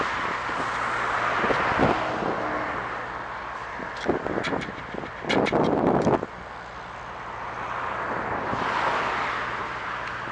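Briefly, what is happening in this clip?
Road traffic.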